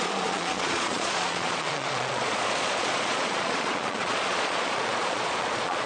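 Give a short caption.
Fast river rapids rushing and splashing along a moving motorboat's hull, with wind on the microphone. Under it the boat's outboard motor runs, its pitch rising and falling several times as the throttle changes.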